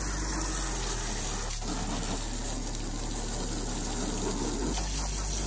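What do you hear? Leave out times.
Pressure washer running steadily: a constant pump hum under the hiss of its water jet spraying against a truck's body and the wet pavement.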